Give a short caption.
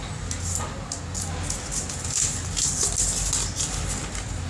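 Craft paper rustling and crackling as fingers fold it and press along the creases: short, irregular scratchy sounds.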